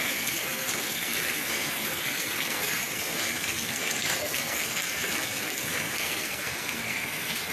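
Heavy rain falling steadily on corrugated metal roofs and a wet street, an even hiss of water that holds at one level throughout.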